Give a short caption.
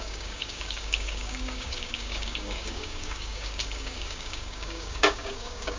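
Sliced onions sizzling and crackling as they go into hot oil with cumin seeds and are stirred with a silicone spatula, the sizzle starting as the onions hit the oil.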